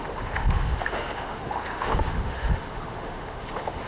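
A hooked rainbow trout being played at the surface of a creek: light splashing of water with a few dull thumps.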